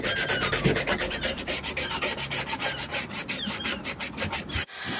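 Hand rubbing quickly back and forth over a pine board, about eight strokes a second, working stain into the grooves with a cloth. The rubbing stops abruptly near the end and is followed by a steady hiss.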